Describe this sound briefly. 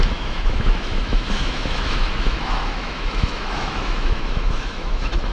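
Foamy whitewater rushing and splashing around a stand-up paddleboard, with wind buffeting a microphone close to the water.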